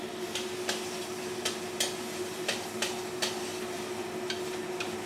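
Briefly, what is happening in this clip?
A metal spatula and spoon scraping and tapping against a stainless steel wok while bean paste fries slowly on a low flame with a light sizzle, over a steady hum.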